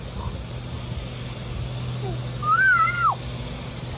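A toddler's short high-pitched squeal about three seconds in: it rises slightly, then slides down and stops. A steady low hum runs underneath.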